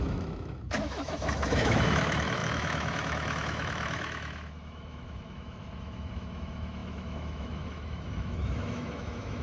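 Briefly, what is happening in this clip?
Swaraj tractor's diesel engine running under the driver's seat as the tractor drives, getting louder and softer with the throttle.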